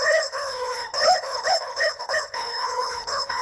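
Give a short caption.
Rubber chicken squeaker toy squeezed over and over, giving loud squawks that rise and fall in pitch.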